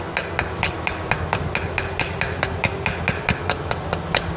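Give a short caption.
Hatchet held choked up near its head making quick short chops into a wooden wedge blank on a chopping block.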